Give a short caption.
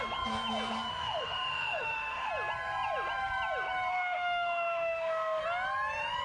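Several emergency-vehicle sirens sounding together from an approaching parade of fire and police vehicles.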